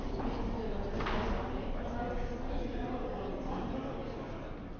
Quartier des Bruyères, Ottignies-Louvain-la-Neuve, Belgique - Corridor discussions
In the wide hall of the criminology school, people are discussing.